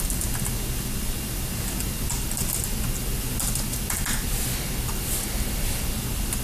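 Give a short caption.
Typing on a computer keyboard.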